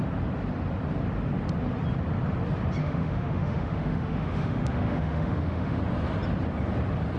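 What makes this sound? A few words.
ship engine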